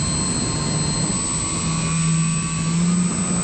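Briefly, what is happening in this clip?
Onboard sound of an electric RC plane in flight: the motor and propeller give a steady hum with a thin high whine over wind rush.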